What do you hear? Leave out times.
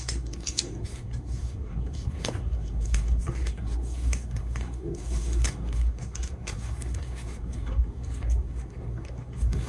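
Origami paper being folded, tucked and creased by hand: faint, irregular paper rustles and crinkles.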